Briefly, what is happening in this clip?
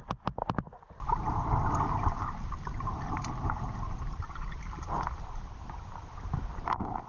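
Muffled rush of fast-flowing river water heard through an underwater camera housing.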